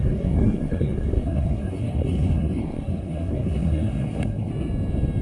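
Wind buffeting the microphone of a paraglider pilot's action camera in flight: a steady low rumble, with a sharp click about four seconds in.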